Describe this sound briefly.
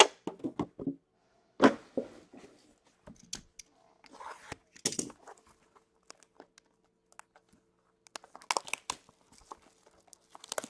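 A sealed Upper Deck hockey-card box being opened by hand: wrapping torn and crinkled, cardboard rubbing as the lid is worked off, and light knocks of the box on the table, in scattered bursts.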